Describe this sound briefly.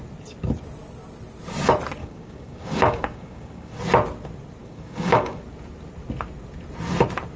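Cleaver slicing a peeled green gourd on a wooden cutting board.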